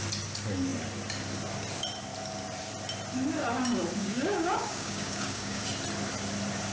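Chopsticks and spoons clicking against bowls at a meal, over a steady hum and hiss. About halfway through, a louder sliding, wavering tone rises and falls for about a second.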